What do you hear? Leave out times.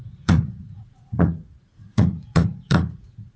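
A hand tool knocking on brick during bricklaying.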